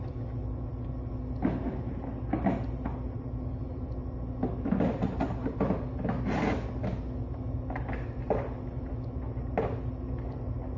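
Steady low hum of the running heat pump's indoor blower drawing air through the return grille, with scattered knocks and rustles of equipment being handled.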